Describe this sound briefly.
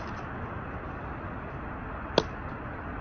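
Monsta Athletics Daisy Cutter slowpitch softball bat striking pitched balls.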